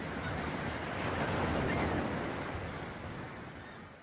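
Sea surf washing, swelling about two seconds in and then fading out.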